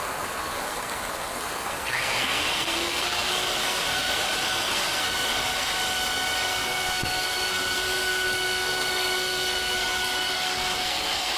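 A steady hiss. About two seconds in, a small handheld electric power tool switches on: its motor whines up to speed, then runs steadily at a high, even pitch, with one sharp tick near the middle.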